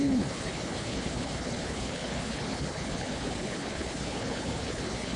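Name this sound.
floodwater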